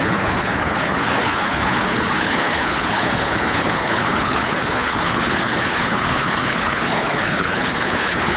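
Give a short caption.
Firecrackers going off on the street.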